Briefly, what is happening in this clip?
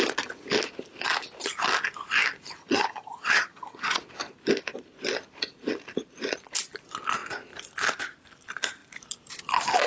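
Dry edible clay chunks being bitten and chewed: a rapid run of crisp crunches.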